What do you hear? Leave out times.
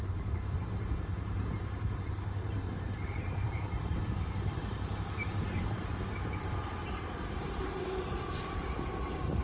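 Freightliner Class 66 diesel locomotive, with its two-stroke V12 engine, hauling a container freight train past.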